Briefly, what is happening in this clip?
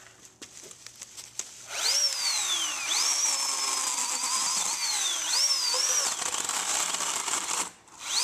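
Oregon PowerNow 40-volt battery-powered electric chainsaw cutting through a log.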